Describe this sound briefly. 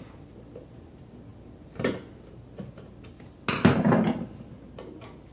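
Scattered sharp clicks and taps of a screwdriver working screws into a metal chair frame.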